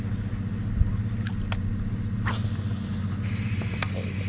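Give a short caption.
Steady low hum of a bass boat's bow-mounted electric trolling motor running, with a few sharp clicks over it.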